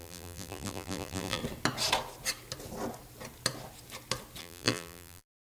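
Metal palette knife scraping and tapping against the palette as it mixes blue and white oil paint with cold wax medium: a run of irregular scrapes and light clicks. It cuts off suddenly about five seconds in.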